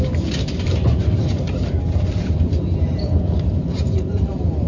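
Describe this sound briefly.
Steady low hum and rumble of a commuter train standing at a station, heard from inside a double-decker Green car, with faint voices and a few short knocks over it.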